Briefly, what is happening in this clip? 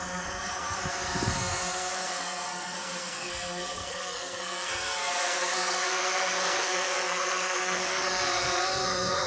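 The 75 mm eight-blade electric ducted fan of an HSD Viper RC jet makes a turbine-like rush as it passes at speed.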